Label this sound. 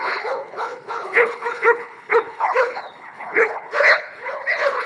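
dog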